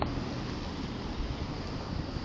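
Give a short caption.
Steady rushing noise of wind on a body-worn camera's microphone, mixed with street traffic at an intersection, slowly easing off.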